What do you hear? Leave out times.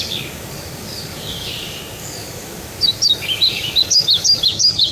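Songbirds singing over a faint steady background hiss.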